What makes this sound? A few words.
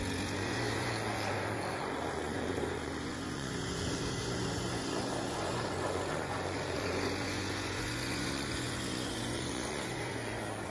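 buggy engine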